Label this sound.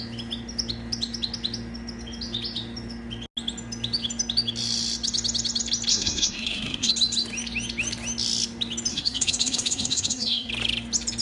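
goldfinch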